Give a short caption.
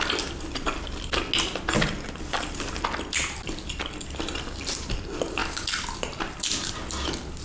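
Close-miked eating sounds of two people biting and chewing juicy fresh fruit, blood orange segments among it, with many short sharp wet clicks and smacks.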